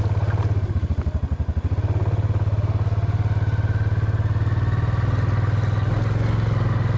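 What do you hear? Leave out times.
Small single-cylinder motor scooter engine idling.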